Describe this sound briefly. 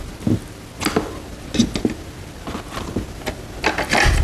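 Close-miked eating by hand.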